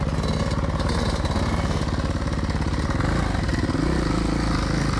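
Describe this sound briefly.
Suzuki dirt bike engine running hard as the bike is ridden.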